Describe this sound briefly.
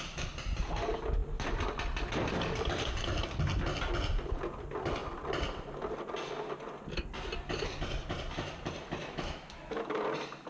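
Paintball markers firing.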